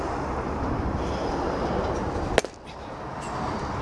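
A single sharp crack of a pitched baseball striking, about two and a half seconds in, over a steady rushing background noise.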